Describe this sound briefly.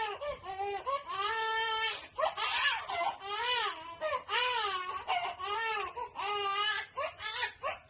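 Young infant crying: a run of short, wavering wails that rise and fall in pitch, one after another.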